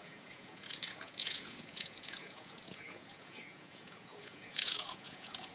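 Small dog chewing and crunching something hard, in a few separate crisp crunches: clusters about one to two seconds in and again near five seconds.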